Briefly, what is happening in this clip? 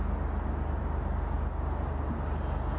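Green Cargo T44 diesel-electric shunting locomotive, with its EMD two-stroke diesel engine, running with a steady deep rumble as it hauls freight wagons slowly through the yard.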